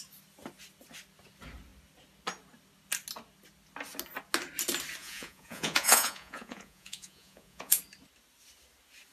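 Irregular light metallic clicks and clinks, loudest about five to six seconds in, over a faint steady low hum that stops about eight seconds in.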